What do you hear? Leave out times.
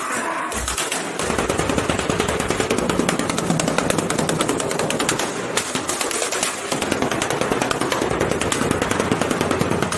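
A sledgehammer rapidly and repeatedly smashing a Ford Festiva hatchback. Blow after blow comes in quick succession, with windscreen glass cracking and sheet-metal body panels crunching.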